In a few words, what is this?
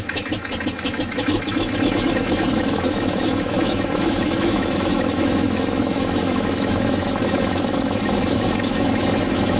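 aircraft engine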